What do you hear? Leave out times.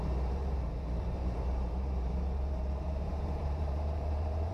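Land Rover 88's engine running under way, with a loud, steady low drone and road noise. The engine note changes several times.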